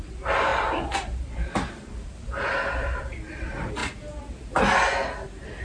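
A woman breathing hard from exercise: three faint breaths about two seconds apart, with a few light taps between them.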